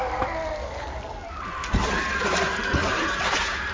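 Experimental sound-art piece: several sustained, wavering tones that glide in pitch over a steady low hum, with two soft low thuds about a second apart in the second half.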